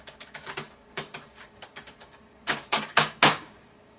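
Computer keyboard being typed on: a quick run of key clicks, then a few much louder, harder keystrokes in the second half.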